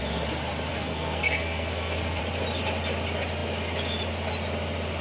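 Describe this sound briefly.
Diesel engine of a SANY STG190C-8S motor grader running steadily under load while working gravel, with faint high metallic squeaks and clicks over a low drone.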